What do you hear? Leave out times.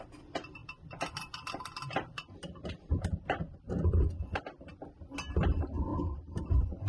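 Irregular small clicks, taps and metallic rattles as wires are tucked into the electrical box and a light fixture is fitted onto its metal mounting plate.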